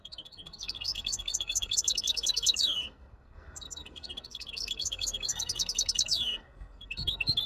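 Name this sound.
goldfinch hybrid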